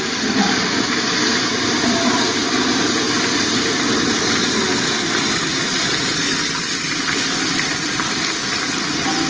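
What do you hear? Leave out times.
Hot oil sizzling as ingredients fry in an aluminium pot, stirred with a steel ladle.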